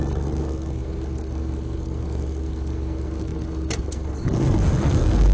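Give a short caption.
Vehicle engine idling with a steady hum.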